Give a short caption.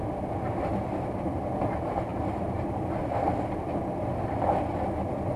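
A spoon stirring penne, chicken and Alfredo sauce in a plastic mixing bowl, with a few soft clicks of the spoon against the bowl, over a steady background hum.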